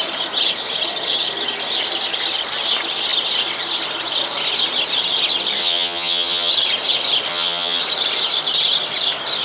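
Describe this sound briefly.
Dense, steady outdoor chorus of many quick high-pitched chirps from birds or insects.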